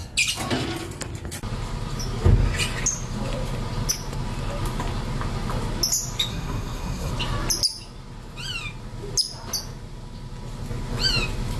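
Lovebird giving short, sharp chirps, with quick rising-and-falling calls about nine seconds in and again near the end, over a steady low background rumble. A dull thump about two and a half seconds in.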